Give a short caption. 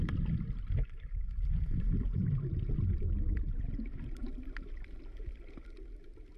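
Muffled underwater rumble and sloshing of sea water surging over a rocky reef, picked up by a camera held underwater.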